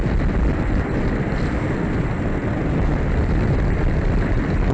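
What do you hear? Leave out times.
RC Drifter ultralight model in flight, heard from a tail-mounted action camera: a steady rush of wind and propeller noise with a thin, steady high whine.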